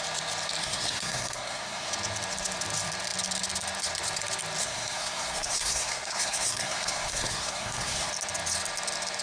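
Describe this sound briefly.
Scissors cutting through thin cardboard: a long run of short, irregular snips and rustles as the blades work around a traced shape.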